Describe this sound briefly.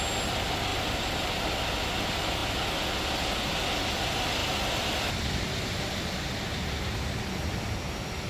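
Double-decker bus running: a steady low rumble of engine and road noise.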